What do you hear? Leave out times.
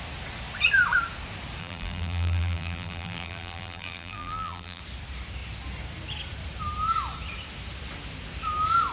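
Outdoor garden ambience: a steady high-pitched insect drone.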